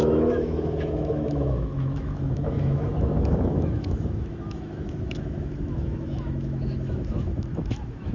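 A car engine running as the car moves slowly past, a steady low drone whose pitch shifts now and then, with voices around.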